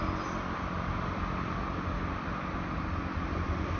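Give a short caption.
Renault Clio's 0.9 TCe three-cylinder turbo petrol engine idling steadily, heard with the bonnet open.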